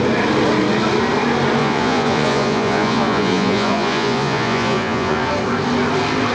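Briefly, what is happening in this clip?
A pack of dirt-track race cars running laps together, their engines blending into a loud, steady drone that swells and fades as the cars pass, heard from the grandstand.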